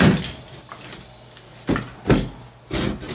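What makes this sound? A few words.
hand saw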